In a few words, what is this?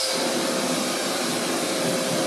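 texture sprayer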